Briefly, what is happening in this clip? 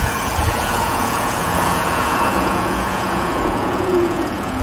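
Off-road vehicle engine running as it drives over a rough dirt and gravel course.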